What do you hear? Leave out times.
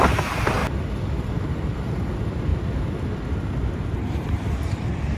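Outdoor city ambience.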